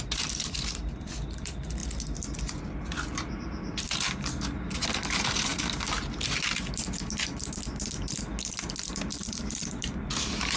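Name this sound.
water tap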